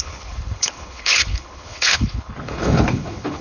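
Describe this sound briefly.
Irregular knocks, taps and rubbing from a polycarbonate sheet being handled and pressed against a metal greenhouse frame while it is bolted on.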